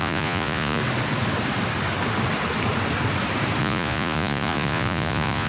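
Muddy river flowing: a steady, even rushing, with a faint high steady tone above it.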